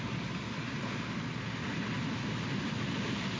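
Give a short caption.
Diesel engine of a Belarus MTZ tractor running as it pulls a grain trailer over corn stubble, with scattered crackles.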